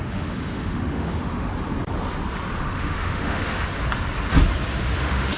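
Outdoor ambience picked up by a head-mounted action camera's microphone: a low steady rumble with a faint high hum above it, and a single thump about four seconds in.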